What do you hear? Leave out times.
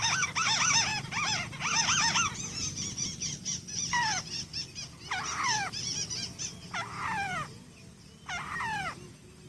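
White-browed crake calling: one downward-slurred call.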